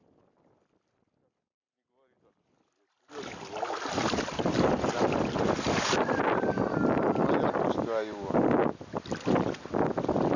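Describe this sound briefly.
Wind and water splashing at a low level, fading into a short near-silent gap.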